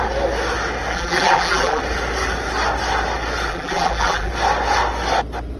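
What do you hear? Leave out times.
Drawing material rubbing and scraping across large sheets of brown paper stretched on a frame, in a run of repeated sweeping strokes.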